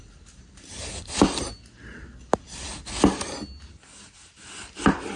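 A cleaver slicing through a large tomato on a wooden cutting board: three strokes about two seconds apart, each a short rasp through the fruit ending in a knock of the blade on the board.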